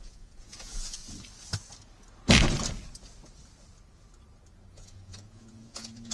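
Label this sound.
car crash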